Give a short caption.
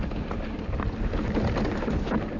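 Mountain bike riding down a dirt trail: tyres rolling and crunching over rough ground, with a dense clatter of small knocks and rattles from the bike. It starts abruptly a moment in.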